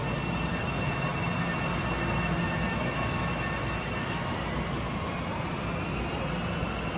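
Long Island Rail Road M7 electric multiple-unit train pulling out of the station: a steady rolling rumble with a high electric whine that rises slightly near the end as it gathers speed.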